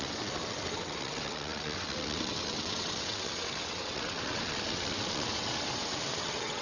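Vintage farm tractors driving past one after another, their engines running steadily and close by.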